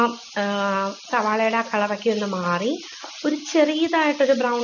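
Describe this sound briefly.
Sliced onions sizzling as they fry in oil in a steel wok, stirred with a spatula that scrapes and clicks against the pan.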